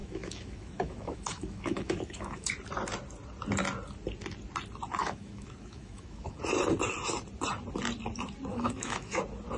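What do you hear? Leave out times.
Close-miked biting and chewing of a spicy papaya salad with raw long beans: a string of crisp crunches and wet mouth sounds.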